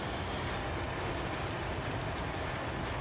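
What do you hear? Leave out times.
Steady running noise inside the cab of a BDZ class 44 Škoda electric locomotive moving along the line, with a low hum underneath.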